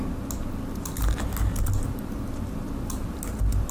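A few faint, scattered clicks of computer keyboard keys and a mouse during desktop editing work, over quiet room tone.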